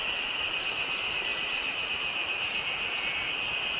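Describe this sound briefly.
Ezo spring cicadas (Terpnosia nigricosta) calling, a steady, fast-pulsing, high buzz.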